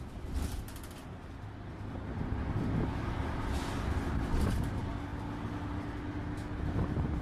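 Interior running noise of a Mercedes-Benz Citaro C2 articulated city bus under way: a low engine and road rumble that grows louder about two seconds in. There is a single clunk near the middle, and a steady hum comes in shortly after it.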